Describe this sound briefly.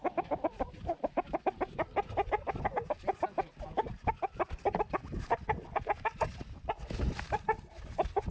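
Chicken clucking, rapid and almost continuous, picked up close by a GoPro strapped to a rooster. Several sharp knocks are heard along the way.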